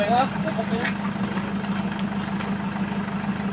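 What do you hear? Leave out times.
A van's engine idling with a steady low hum, under faint scattered voices.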